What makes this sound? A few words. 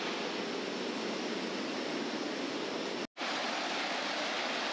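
stream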